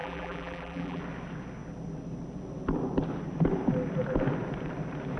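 Crowd noise dying away, then a tennis rally: the ball struck by rackets and bouncing on the court, a series of sharp knocks about half a second to a second apart starting about two and a half seconds in.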